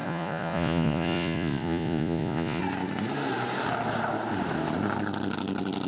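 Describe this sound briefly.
Rally cars driven hard one after another through tarmac corners, their engines revving up and dropping back repeatedly through gear changes, with tyre squeal and skidding.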